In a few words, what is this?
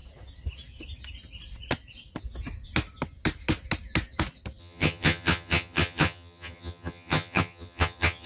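wood chopping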